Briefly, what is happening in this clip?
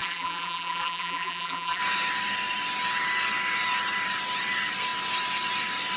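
A Revlon blow-dryer brush running, with a steady rush of air and a high motor whine.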